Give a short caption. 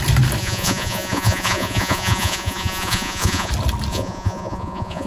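Hot cooking water and boiled vegetables poured from a pot into a plastic colander in a stainless-steel sink, splashing into the sink basin with a few light knocks.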